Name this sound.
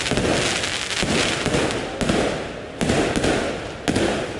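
fireworks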